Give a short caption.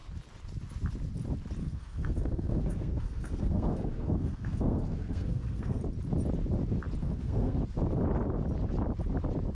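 Footsteps of a person walking along a dirt track.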